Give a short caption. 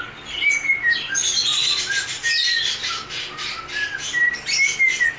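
Cockatiel singing.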